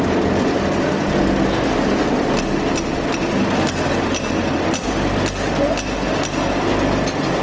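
Electric MT5-250 noodle making machine running as a dough sheet is fed through its steel rollers: a steady mechanical whir with a light ticking about twice a second.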